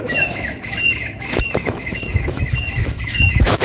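A bird calling over and over with short, high, falling chirps, several a second, one that keeps calling all day long. A brief loud rustle cuts across it near the end.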